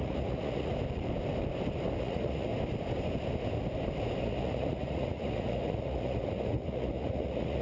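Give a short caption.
Steady rush of wind and road noise from a Toyota Celica GT-Four ST205 driving at speed, picked up by a camera mounted on its roof.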